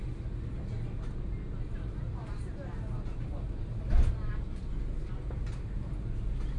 Huangpu District, Shanghai - L10( Shanghai Metro)
from East Nanjing Road Station to Yuyuan Garden Station, Binaural recording, Zoom H6+ Soundman OKM II